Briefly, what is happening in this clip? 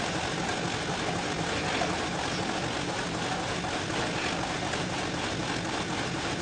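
Steady, even hiss and running noise of a Dairymaster swing-over milking parlour's milking equipment at work.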